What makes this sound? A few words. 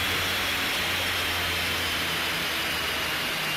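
car on dyno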